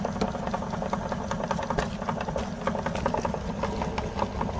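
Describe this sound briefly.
Electric meat grinder running steadily while grinding apple halves. Its motor hum is overlaid by a fast, dense rattle from the auger forcing apple through the cutting plate.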